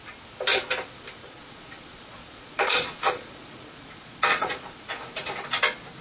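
Short bursts of sharp metal clicking, in four groups a second or two apart with the longest run near the end, as a wooden board is fastened onto the top of a steel air tank by hand.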